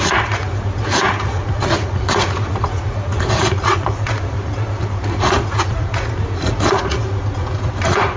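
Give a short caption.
Kitchen knife chopping through a mature, hard galangal rhizome on a plastic cutting board.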